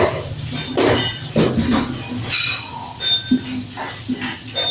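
Irregular clinks and knocks, some leaving short ringing tones.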